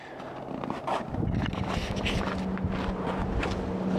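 Scuffing, knocks and clicks of someone moving about inside a minivan, with a cluster of thumps about one and a half seconds in. A steady low hum comes in at the same time and keeps on.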